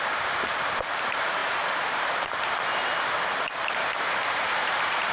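Storm rain and wind making a steady hiss, with a few sharp ticks scattered through it.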